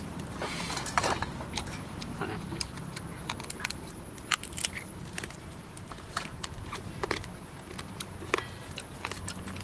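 Irregular small clinks and clicks of a metal spoon and fingers against a stainless steel tray as roasted meat is picked apart. A steady low hum runs underneath.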